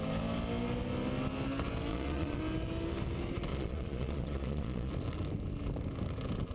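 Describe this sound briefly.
Sport motorcycle engine at speed on a racetrack, heard through heavy wind rush on an onboard camera's microphone.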